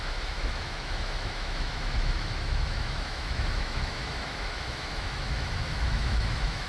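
Steady rumble and hiss of a moving car, tyre and wind noise heard from inside the cabin, with the low end fluttering unevenly.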